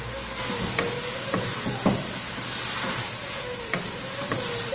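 Greens and sliced beef sizzling in a nonstick wok as they are stir-fried, with a wooden spatula scraping and knocking against the pan every half second or so.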